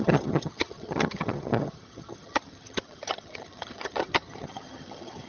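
Rustling for about the first two seconds, then scattered sharp clicks and light knocks, the sound of yard debris and tools being handled during cleanup; no engine is running.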